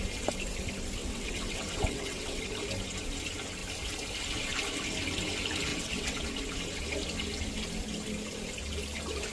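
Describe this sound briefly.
Steady rush of running stream water that swells and fades, with a few sharp clinks of a spoon and fork against a metal camping pan.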